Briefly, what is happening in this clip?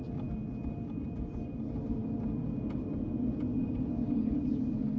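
Dark ambient drone: a low rumble with a few steady held tones above it.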